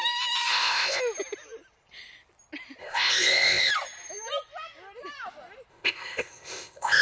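Girls' voices screaming while swinging high and jumping off a swing: three loud, high-pitched screams, about half a second in, about three and a half seconds in and near the end, with quieter vocal sounds between.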